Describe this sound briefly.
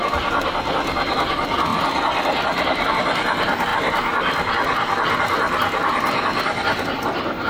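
Tinplate model trains running on three-rail tubular track: a steady, rapid clatter of wheels and running gear.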